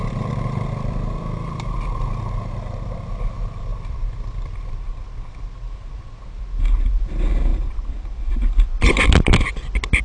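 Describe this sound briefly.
ATV engines running as quad bikes ride along a gravel and dirt trail.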